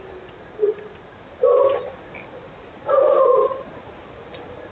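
A cat meowing three times, each call about half a second long, the first one falling in pitch.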